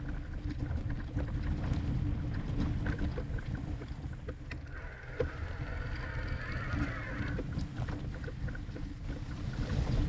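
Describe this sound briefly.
Wind buffeting the camera microphone, mixed with knobby tyres rolling over a dirt-and-grass trail and light rattles and knocks from the electric mountain bike as it descends.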